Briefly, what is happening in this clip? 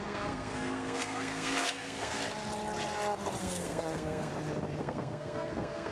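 Group C sports-prototype race cars, among them a Porsche 962, running past at racing speed one after another. The engine notes rise and fall in pitch over and over through the gear changes.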